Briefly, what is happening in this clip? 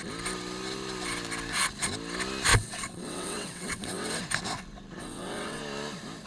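Can-Am ATV engine revved in a string of short bursts, each rising and falling in pitch, as the tilted quad is stuck in mud and struggling to climb out.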